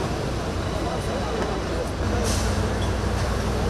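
Fire truck engines running steadily in a low drone while their aerial ladders spray water, under the talk of an onlooking crowd, with a brief hiss about halfway through.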